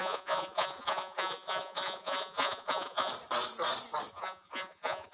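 Cape fur seals barking at each other in a fight: a fast, unbroken run of harsh, honking calls, about five a second.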